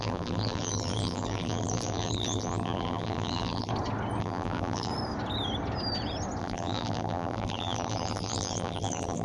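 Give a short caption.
A large flock of small songbirds perched on power lines, chattering constantly in a dense mass of overlapping high chirps and twitters. A steady low rumble runs underneath.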